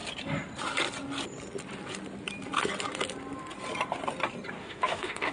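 Paper and dry leaves catching fire in a clay mud stove, crackling irregularly as flat wooden sticks are fed in. A run of sharper clicks and crackles comes about four and a half seconds in.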